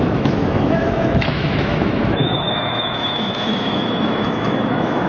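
Noise of a floorball game in play: voices and the general clatter of the game, with a few sharp knocks, and a steady high tone held for about the last three seconds.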